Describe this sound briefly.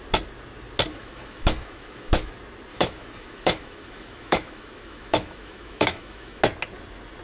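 Hand hammer striking a red-hot steel bar on an anvil while forging a tent peg.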